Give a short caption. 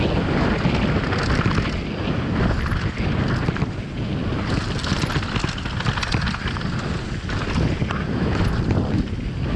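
Wind noise on a rider-mounted camera's microphone while a Santa Cruz V10 downhill mountain bike runs fast down a dry dirt trail. Tyres crunch over the dirt, and the bike knocks and rattles over the bumps throughout.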